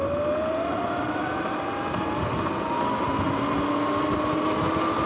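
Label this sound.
electric dirt bike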